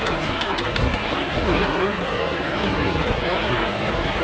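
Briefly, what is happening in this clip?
A whole fish deep-frying in a wok of hot oil, sizzling and crackling steadily with a low rumble beneath.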